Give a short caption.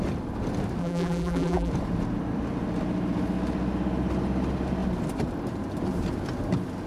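Steady engine and tyre noise heard from inside a moving road vehicle on a wet road.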